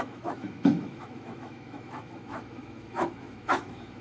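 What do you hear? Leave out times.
Graphite pencil scratching across drawing paper in short, quick sketching strokes.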